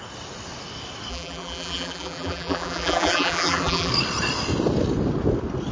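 Electric motor of a Redcat Blackout XTE RC monster truck driving over grass: a faint thin whine at first, then a loud rush of noise about halfway through as the truck runs harder, followed by a grainy rumble.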